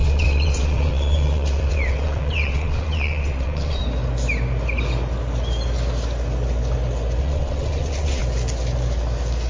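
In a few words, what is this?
bird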